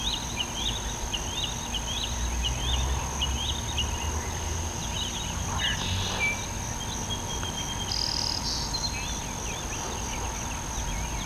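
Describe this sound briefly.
Outdoor ambience.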